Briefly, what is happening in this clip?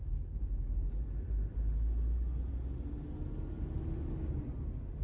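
Vehicle driving on a paved road: a steady low rumble of engine and road noise.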